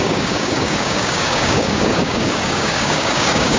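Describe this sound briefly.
Swollen river floodwater rushing past and breaking around a half-submerged bus: a steady wash of noise, with wind buffeting the microphone.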